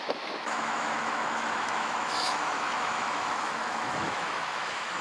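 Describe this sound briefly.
Road vehicle pulling away, heard from on board.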